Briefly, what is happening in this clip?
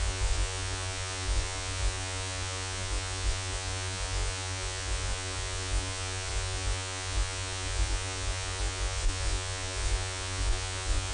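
Steady, loud hiss of static-like noise with a low hum underneath, unchanging throughout, with no distinct events.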